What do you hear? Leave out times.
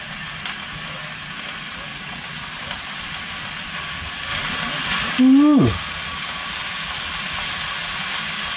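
Strips of bacon sizzling in a cast iron skillet.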